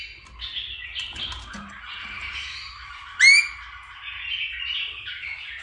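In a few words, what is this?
lorikeet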